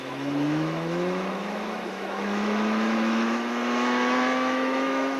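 Small gasoline engines of Grand Prix Raceway ride cars accelerating. Several engine tones overlap and climb steadily in pitch over the whole stretch.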